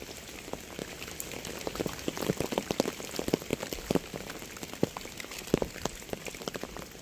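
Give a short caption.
Steady rain falling, with many separate drops striking close by over an even hiss.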